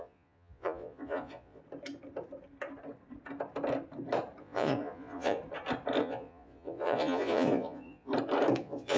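Brake master cylinder being worked by hand onto its mounting bolts at a metal booster-delete plate: irregular metal-on-metal clicks, knocks and scrapes, coming thicker and faster in the last few seconds.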